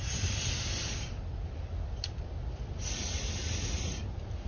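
Two long breaths blown onto a smoky wood fire in a small camp stove to get it burning, each a steady airy hiss lasting about a second, with a single sharp click between them.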